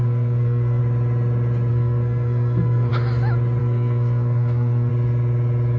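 Electric motor of a Quickway OD grinder running with a steady hum: a strong low drone with many even overtones above it. A faint, brief sound comes about three seconds in.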